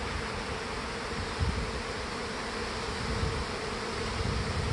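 A swarm of honey bees in flight overhead, a steady hum. The colony has swarmed out of a hive that ran short of space.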